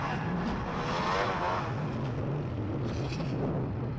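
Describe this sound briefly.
Snowmobile engines revving and easing off as the sleds are ridden through deep snow, with several sharp rises in pitch.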